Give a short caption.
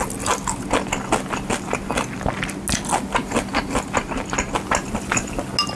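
Close-miked eating of cold ramen.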